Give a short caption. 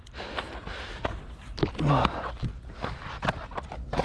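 Short grunts and breaths of effort from people heaving, with scattered scuffs and knocks of handling, over a low steady rumble.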